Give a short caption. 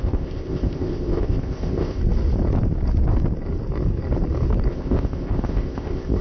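Wind rushing over an action camera's microphone as a mountain bike rides a cross-country course, with a steady low rumble of tyres on grass and dirt and frequent short rattling knocks from the rough ground.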